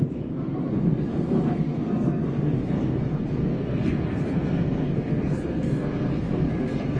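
Subway train running, heard from inside the passenger car: a steady, loud low rumble of wheels and motors on the track, with faint passenger voices underneath.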